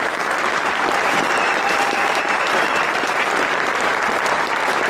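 Crowd applauding steadily, a dense, unbroken clatter of many hands clapping.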